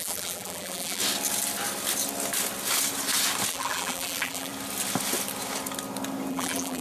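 Scattered scrapes, clicks and rustles of a gloved hand and a stick rummaging through dry leaves and dirt, over a steady low hum.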